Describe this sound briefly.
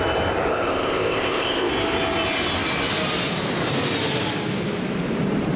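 Twin-engine jet airliner flying low overhead with its gear down: steady jet noise with a faint high whine from the engines.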